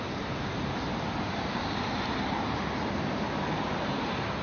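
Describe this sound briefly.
A steady low rumble with a hiss over it, like a running engine or machinery, even throughout with no distinct events.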